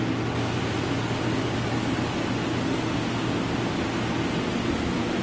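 HVAC system of a TriMet MAX Type 3 (Siemens SD660) light rail car running, heard inside the passenger cabin: a steady rush of fan air over a low hum.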